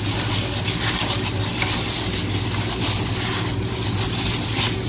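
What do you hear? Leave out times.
A hand in a thin plastic glove kneading spice marinade into raw chicken breasts: soft, irregular wet squishing and plastic-glove crinkling over a steady low hum.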